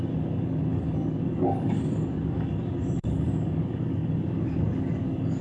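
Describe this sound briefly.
Steady low mechanical hum in the background.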